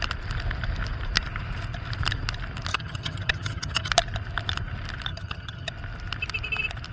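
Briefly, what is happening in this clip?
Raindrops ticking irregularly on the camera over the steady low rumble of a Honda XR150 motorcycle riding along a wet road.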